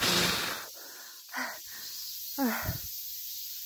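A hard puff of breath blown close to the microphone, about half a second long, to push a spider hanging on its silk thread. It is followed by two short voiced breaths, the second falling in pitch.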